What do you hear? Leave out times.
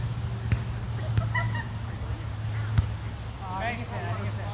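Volleyball being struck by players' hands and forearms during a rally: sharp single slaps.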